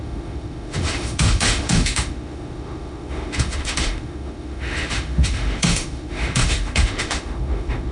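Golden retrievers' claws clicking and scuffling on a hard floor as the dogs play: a loud cluster of quick taps about a second in, then scattered smaller bursts of taps through the second half.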